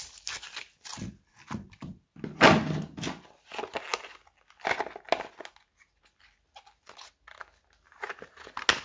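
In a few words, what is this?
slime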